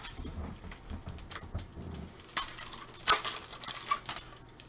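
Light handling noises and small plastic clicks as a trading card is fitted into a magnetic one-touch card holder, with a sharper click a little over three seconds in.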